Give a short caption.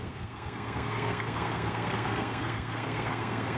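Track loader's diesel engine running steadily.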